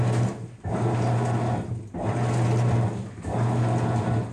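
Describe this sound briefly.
Maytag MVWX655DW1 top-load washer agitating a load of dish towels in a deep water wash.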